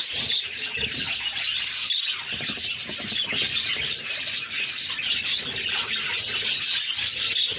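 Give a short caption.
Budgerigar chicks in the nest making a continuous, high-pitched chorus of begging calls, the sound hungry chicks make while their mother feeds them.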